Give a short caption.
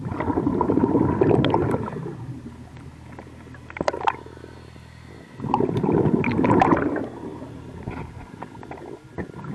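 Scuba-style demand regulator on a surface-fed hookah line, heard underwater.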